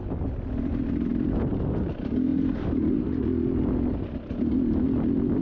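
Sherco enduro dirt bike engine running on and off the throttle on tight singletrack, its pitch rising and falling. A few short knocks come from the bike over the trail.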